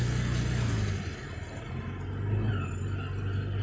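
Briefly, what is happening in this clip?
Auto-rickshaw engine running with a steady low hum while driving through floodwater.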